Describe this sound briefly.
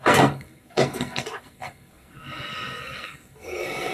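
Rustling and knocking of small items being handled.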